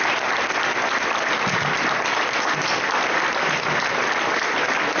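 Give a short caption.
A large audience applauding, a long steady ovation.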